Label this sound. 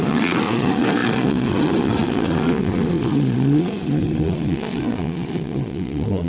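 jet ski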